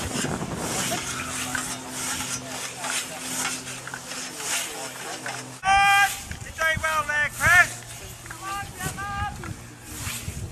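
Scythe blade swishing through long meadow grass in repeated mowing strokes. About five and a half seconds in, people start shouting loudly, and the shouts are the loudest sound.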